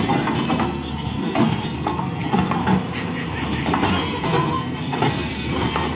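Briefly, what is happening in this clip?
Heavy machinery running steadily with frequent short knocks and clanks, typical of an excavator breaking a wall.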